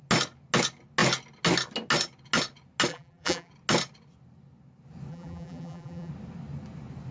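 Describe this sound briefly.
Ball peen hammer with a new wooden handle driving a nail into a plywood board: sharp metal-on-metal strikes, three, a short pause.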